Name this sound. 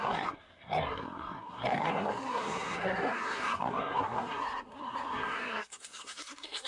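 horse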